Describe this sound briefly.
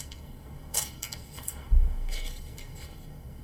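Hands handling a clear plastic cello-pack wrapper and trading cards on a table: brief crinkling of the plastic and scattered light clicks and taps.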